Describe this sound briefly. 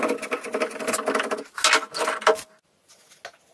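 A steel blade scraping and shaving bark off a wooden stick held in a vise: quick, rough scratching strokes with a ringing chatter from the blade.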